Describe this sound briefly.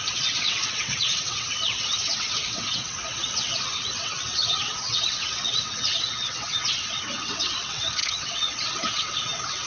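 Outdoor ambience of birds chirping, many short calls scattered throughout, over a steady background hiss.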